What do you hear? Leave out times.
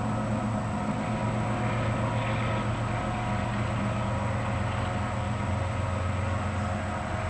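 GE ES44AC diesel-electric locomotives working a coal train as they approach, a steady low engine drone growing louder.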